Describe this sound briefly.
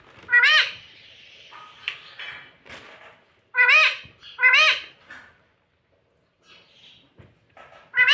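Indian ringneck parakeet squawking.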